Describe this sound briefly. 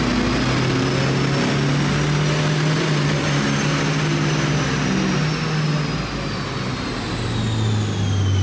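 Bolt-on turbocharged Honda City i-VTEC engine with CVT running on a chassis dyno during tuning.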